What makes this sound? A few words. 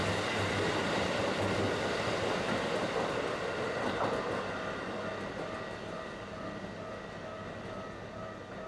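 train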